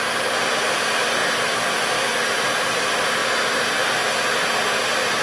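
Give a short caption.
Electric heat gun running steadily, its fan blowing a constant rush of air with a faint low hum and a thin whistle, heating a bolt to soften the Loctite thread-locker on it.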